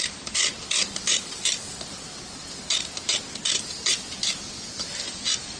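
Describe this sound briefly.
A large kitchen knife paring the skin off a raw potato held in the hand: a string of short, crisp scraping strokes.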